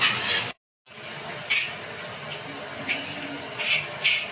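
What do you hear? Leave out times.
Cauliflower frying in hot oil in a large iron kadai.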